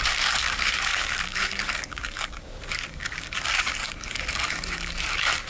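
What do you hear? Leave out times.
Clear plastic bag crinkling in a series of irregular rustles as hands squeeze and turn it.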